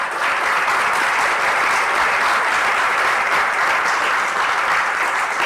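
Audience applauding: steady clapping from a room full of people at the end of a talk.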